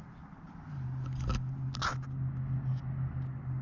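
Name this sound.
engine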